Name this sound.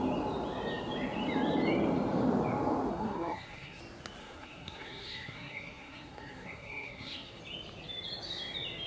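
birds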